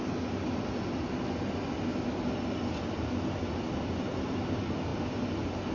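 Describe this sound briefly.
Steady cockpit noise of a Boeing 737 on short final approach: an even rushing of airflow and engine hum, with no distinct events.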